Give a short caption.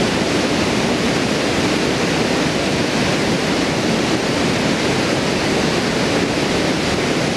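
River water pouring over a stone weir: a steady, unbroken rushing of falling and churning water.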